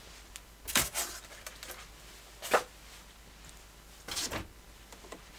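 Desk being cleared by hand: a foam packing tray and plastic computer units are lifted and set aside, making three short knocks and scrapes, the sharpest about two and a half seconds in, over quiet room tone.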